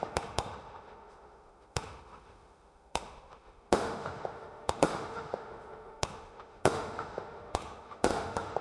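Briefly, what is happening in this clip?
A Fantastic Fireworks Temple of Stars 40-shot multishot firework cake firing shot after shot.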